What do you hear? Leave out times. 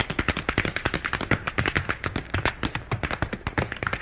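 Fast tap dancing by two dancers.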